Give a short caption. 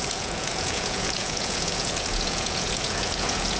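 Pork belly and aged kimchi sizzling on a hot griddle plate: a steady frying crackle of rendering fat, with an occasional light click.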